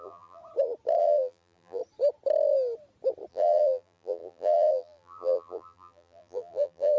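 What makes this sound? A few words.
dove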